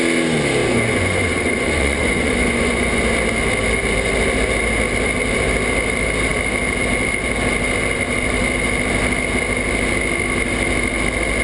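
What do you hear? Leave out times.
Air-cooled VW flat-four drag-racing engine heard from inside the cockpit.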